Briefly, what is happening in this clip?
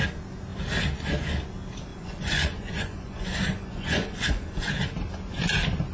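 Plastic parts of a rear-projection TV projector unit scraping and rubbing in a series of short rasping strokes as a component is twisted loose and handled.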